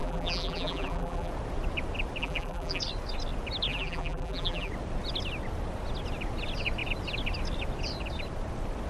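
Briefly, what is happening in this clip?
Small songbirds calling: many short, high chirps and call notes in quick clusters, over a steady low background rush.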